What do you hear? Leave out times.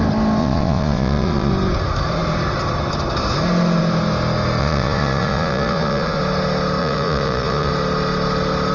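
Aprilia sport motorcycle engine heard onboard at race pace.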